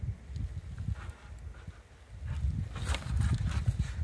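Wind buffeting the microphone in uneven gusts, with light knocks and rustles of wooden planks being handled; a cluster of knocks comes about three seconds in.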